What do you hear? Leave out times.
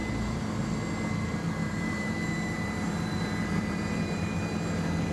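Helicopter engine and rotor noise heard inside the cabin.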